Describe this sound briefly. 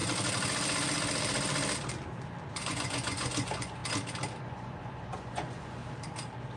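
Electric sewing machine stitching through layered fabric and clear vinyl in several short runs, stopping and starting. Sharp single clicks fall in the pauses between runs.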